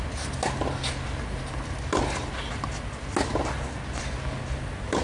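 Tennis balls being struck with rackets during a baseline rally on a clay court: four sharp hits one to two seconds apart, the loudest a little past the middle.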